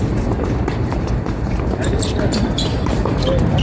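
Tennis ball being hit with rackets and bouncing on a hard court during a doubles rally, heard as a series of sharp, irregularly spaced pops, with faint voices in the background.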